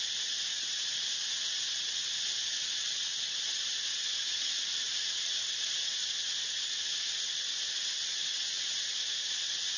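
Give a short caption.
A steady chorus of insects: a constant, high-pitched buzzing that holds the same level without a break.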